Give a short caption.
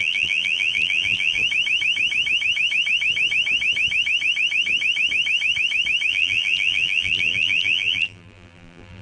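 LRAD (Long Range Acoustic Device) broadcasting a loud, high-pitched, rapidly warbling deterrent tone to drive birds off the runway.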